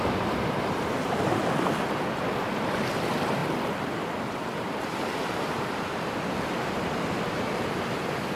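Ocean surf breaking on rocks: a steady rushing wash of waves.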